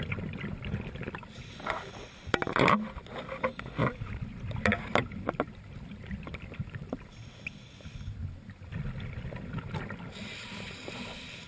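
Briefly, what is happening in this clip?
Scuba diver breathing through a regulator underwater.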